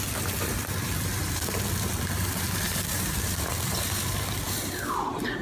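Burger patties sizzling on a barbecue grill: a steady crackling hiss that stops shortly before the end.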